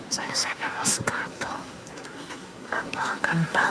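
Whispered speech: soft, breathy voices with hissy consonants, cutting off abruptly at the end.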